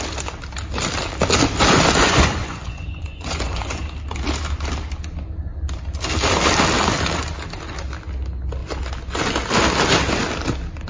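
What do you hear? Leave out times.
Plastic wrapper of a Maggi instant-noodle five-pack crinkling as it is handled and turned over, in irregular bursts with short pauses between.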